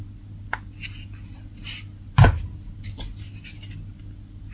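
Handling of electric vacuum suction cups on a metal worktable: light rustling and a short click near the start, then a single loud thud about two and a half seconds in as a suction cup is set down on the table.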